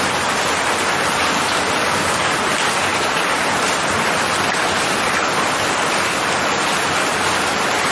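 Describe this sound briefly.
Steady rain falling, an even hiss with an occasional sharper drop tap.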